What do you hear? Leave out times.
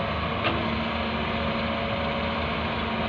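Hyundai wheeled excavator's diesel engine running steadily under load while it digs soil from a trench, with a few short sharp clanks scattered through.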